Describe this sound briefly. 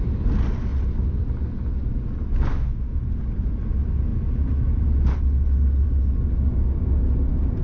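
Cabin noise of a Bombardier CRJ-700 regional jet landing and rolling out on the runway: a steady, heavy low rumble.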